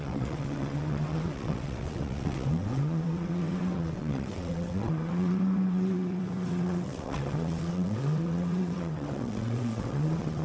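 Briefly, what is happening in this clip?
Jet ski engine running under throttle.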